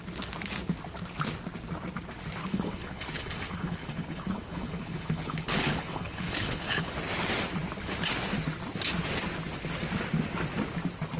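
Dry dead leaves rustling and crackling as they are raked up and gathered by hand, with two sharper crackles in the second half.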